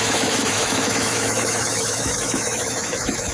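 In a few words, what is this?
vacuum cleaner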